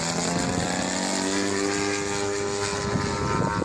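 Radio-controlled Yak 54 model plane's 120 cc engine and propeller buzzing as it flies overhead. The pitch drops over the first second or so, then holds steady.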